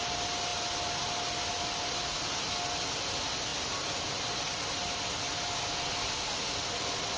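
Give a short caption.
Circular knitting machines running steadily: a constant loud whirring hiss with a thin steady whine through it.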